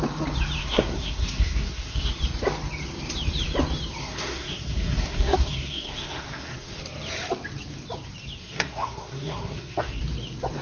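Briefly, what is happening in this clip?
Backyard chickens: a steady run of short high peeps from chicks with some clucking from the hens, and scattered sharp clicks.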